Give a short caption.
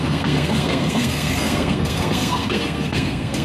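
Train of railway oil tank wagons rolling slowly past, the wheels clicking over the rail joints.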